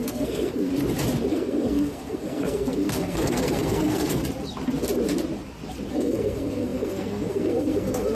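Many domestic pigeons cooing together in a continuous, overlapping low murmur, with a few sharp clicks in between.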